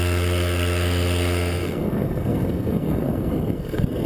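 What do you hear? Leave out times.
Paramotor engine running steadily at high revs.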